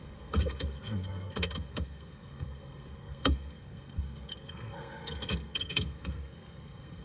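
Small metal clicks and clinks of nuts and a wheel-spacer adapter being handled on the wheel studs of a golf cart's brake drum hub. They come in two quick clusters, with one sharper single click in between.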